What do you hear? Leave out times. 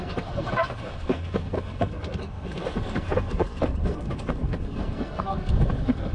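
Wind rumbling on the microphone aboard a small sailboat, with scattered light clicks and knocks.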